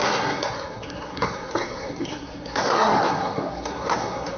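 Sharp knocks and claps echoing in a large sports hall, about six of them, the loudest pair a little before three seconds in, over a murmur of crowd voices.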